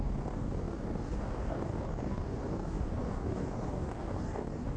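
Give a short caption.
Indian Scout 101's liquid-cooled 1250 V-twin running steadily at highway speed, mixed with heavy wind rush over the microphone.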